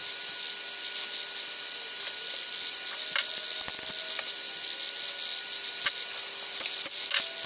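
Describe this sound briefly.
Fine copper magnet wire being pulled and snapped off a coil winding by hand, giving sharp, irregular clicks and ticks over a steady hiss.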